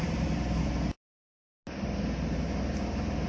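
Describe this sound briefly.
Steady engine drone and road noise from inside the cab of a small delivery vehicle driving along an open road, with a faint steady tone above the drone.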